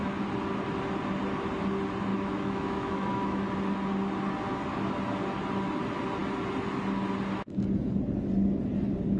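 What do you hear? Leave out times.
Steady mechanical hum with a rushing hiss in an underground metro tunnel.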